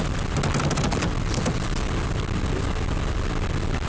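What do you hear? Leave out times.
Faulty microphone audio: a loud, steady crackling noise over a low rumble, with no speech in it.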